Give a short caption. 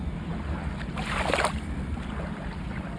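Truck engine running low and steady while the truck slows to a stop at a light, heard from inside the cab.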